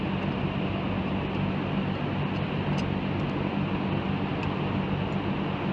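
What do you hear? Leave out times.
Steady machinery hum: a low drone under an even rushing, fan-like noise, with a few faint clicks now and then.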